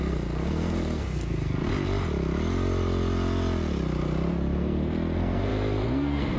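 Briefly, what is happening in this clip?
A Honda CRF dirt bike's single-cylinder four-stroke engine running hard under the rider. Its pitch rises and falls over and over as he opens and closes the throttle and shifts gear, with several quick revs.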